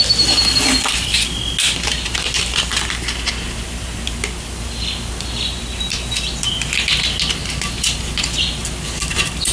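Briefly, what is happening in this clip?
Camco non-slip grip tape being peeled from its backing and pressed down onto a steel boat-trailer tongue: scattered light crackles, ticks and taps at an irregular pace.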